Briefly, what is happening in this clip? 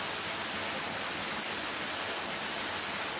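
Steady rain falling on leaves and standing water, an even hiss with a few light drop ticks.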